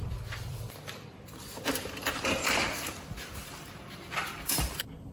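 Low hum of a lift car that stops about half a second in, then a few sharp clicks and knocks of a key card being used at a room door's lock, with a last knock about four and a half seconds in.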